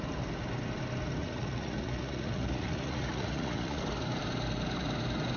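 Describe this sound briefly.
A boat's gasoline motor running steadily under way: an even drone with a low hum, no change in speed.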